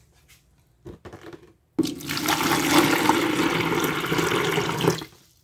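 Water poured into a plastic bucket, splashing onto the water already in it. It starts about one and a half seconds in, runs steadily for about three seconds and stops abruptly. A few light handling clicks come before it.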